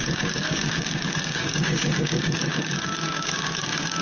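Fishing reel being cranked to bring in a hooked fish, a steady mechanical whirring and clicking.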